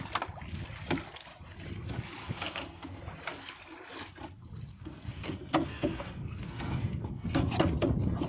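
Wet fishing net being hauled by hand into a small wooden outrigger boat: scattered clicks and knocks of the net against the gunwale over a low rumble of wind and sea, which grows louder near the end.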